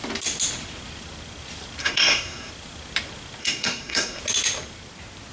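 Sharp metallic clicks and clinks of a steel rod knocking against the shift forks and rails inside a Ford 8N tractor's cast-iron transmission case: a few single clicks, then a quick cluster, stopping about four and a half seconds in.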